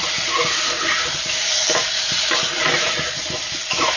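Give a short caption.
Pork leg pieces frying in spiced onions in a pressure cooker pot, sizzling steadily, while a metal spatula stirs and turns them, with scattered clicks and scrapes of the spatula against the pot.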